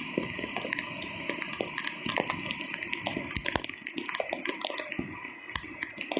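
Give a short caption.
Rain dripping and tapping irregularly on a nearby surface.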